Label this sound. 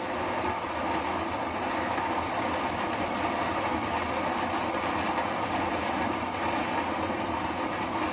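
bandsaw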